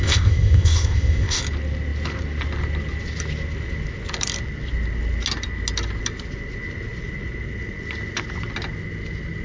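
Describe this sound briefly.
Trailer jack being cranked by its side handle.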